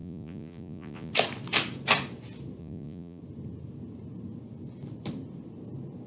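Rigid Leukotape strapping tape being pulled off its roll in three short, sharp rips about one and a half seconds in, with one more near the end.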